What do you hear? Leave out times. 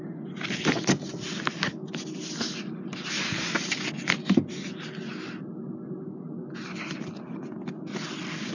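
Paper pages of a book rustling and crinkling as they are handled and turned: a string of short scratchy rustles with a couple of brief pauses.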